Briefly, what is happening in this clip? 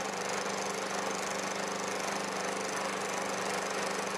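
Small engine running steadily under load, driving a generator that feeds about 350 watts into a resistor load.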